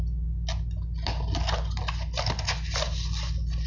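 A folded paper collector's leaflet being unfolded and handled, crinkling and rustling in irregular bursts, with one sharper crackle about a second in.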